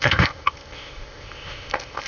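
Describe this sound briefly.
Water noise on an action camera in and out of the water: irregular muffled knocks and sloshing against the housing.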